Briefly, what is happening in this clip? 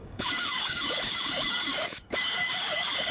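Hand screwdriver turning screws out of a steel mini-bike seat plate, a mechanical working sound with a steady high-pitched whine underneath.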